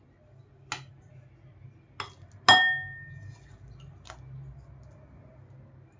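A glass bowl clinking as curry is served into it with a spatula: a handful of sharp clinks, the loudest about three seconds in, ringing on briefly.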